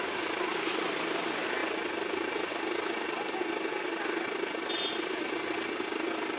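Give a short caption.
Hot oil bubbling and sizzling steadily as raw banana slices deep-fry in a large kadai, with a few short high tones now and then.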